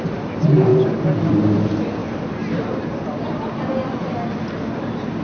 City Centre - Drunk Man Singing